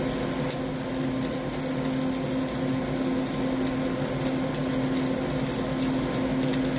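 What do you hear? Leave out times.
Flux-cored arc welding with CO2 shielding gas on a vertical joint: the arc crackles steadily without a break, over a steady hum.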